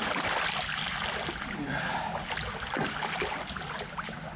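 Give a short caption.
Lake water splashing and lapping.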